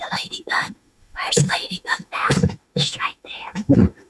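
A woman whispering in short, faint phrases, with one brief louder sound right at the end.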